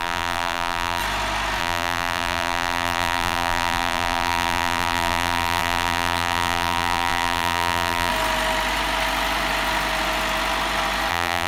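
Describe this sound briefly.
Massey Ferguson 385 tractor's diesel engine running steadily under load while pulling a tined cultivator through ploughed soil, with a steady whine over a low rumble. It grows gradually louder as the tractor draws closer.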